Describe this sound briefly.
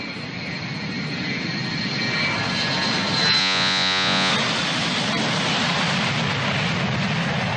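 A jet aircraft passing.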